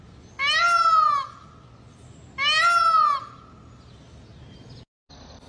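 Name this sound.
peacock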